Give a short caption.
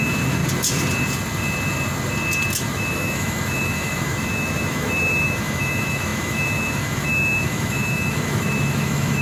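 A vehicle's reversing alarm beeping at an even pace over the low, steady rumble of a running engine.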